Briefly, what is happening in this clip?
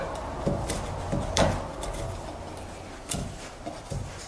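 Bench chisel paring the walls of a mortise by hand: irregular crisp scrapes and clicks as the blade shears off wood fibres.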